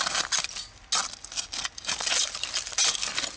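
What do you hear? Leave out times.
A shovel chopping and scraping into a dirt bank packed with broken bottle glass, the shards clinking and crunching with each stroke.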